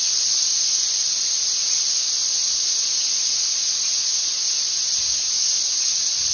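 Massed begging calls of a red-billed quelea nesting colony: hundreds of thousands of chicks calling at once, merging into a steady, high-pitched hissing din.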